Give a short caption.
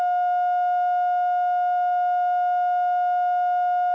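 Loud, steady line-up test tone accompanying videotape colour bars: a single unwavering pitch with faint overtones, the reference tone used to set audio levels at the head of a recorded segment.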